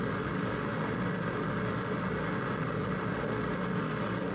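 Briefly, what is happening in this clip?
Handheld canister gas torch burning with a steady rushing hiss, its flame heating the joint while brazing a copper compressor pipe to an iron condenser wire.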